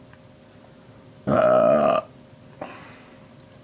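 A man's loud burp about one and a half seconds in, lasting under a second, followed by a much fainter short sound about a second later.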